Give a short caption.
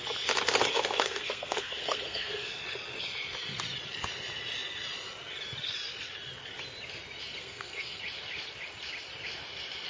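Outdoor ambience: a steady high-pitched insect chorus.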